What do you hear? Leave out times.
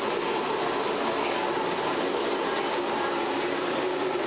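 Steady mechanical hum of a passenger elevator, with a low even drone, under people talking quietly.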